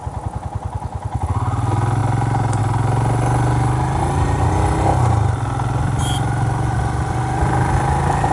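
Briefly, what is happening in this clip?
Royal Enfield Himalayan's single-cylinder engine running at low revs with distinct, evenly spaced firing pulses.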